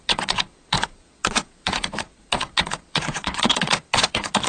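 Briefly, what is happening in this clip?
Typing on a computer keyboard.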